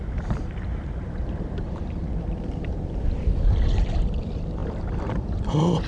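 Steady low rumble of wind and lake water around a small fishing boat, with a few faint clicks as a lure is reeled in. Near the end, a man lets out one short, loud exclamation.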